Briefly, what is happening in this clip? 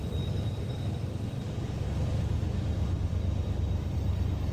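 A heavy CSX manifest freight train's tank cars and covered hoppers rolling past, a steady low rumble of steel wheels on rail. A mid-train diesel locomotive is moving away just as it begins.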